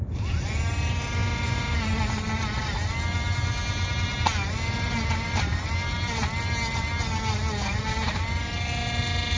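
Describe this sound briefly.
Handheld rotary tool (Dremel-type) grinding old glue off the bead of an RC car tire.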